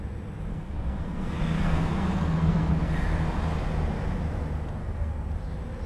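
A car driving past on the street, its tyre and engine noise growing over about a second, passing, then fading away.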